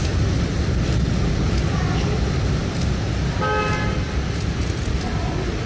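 A vehicle horn toots once, briefly, about three and a half seconds in, over a steady low rumble of street traffic.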